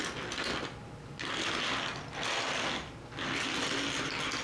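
Diecast Take-n-Play toy engine and tender pushed by hand along a plastic fold-out track, the wheels rattling over the track in several short runs with brief pauses between them.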